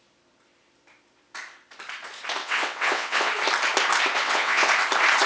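Audience applause: after a near-silent pause, clapping breaks out about a second in and quickly builds to full, steady applause.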